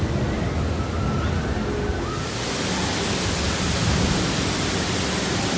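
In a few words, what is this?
ambient noise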